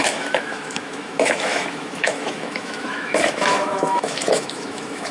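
A metal spoon mixes boiled chicken pieces into a thick egg-and-spice marinade in a plastic bowl. It makes wet squelching with a sharp click of the spoon against the bowl about once a second.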